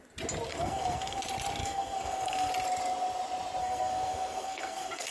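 Level-crossing barrier drive motor whining as the boom lifts: a steady whine that rises in pitch as the motor spins up about half a second in, then holds level, over a low rumble. It cuts off abruptly near the end.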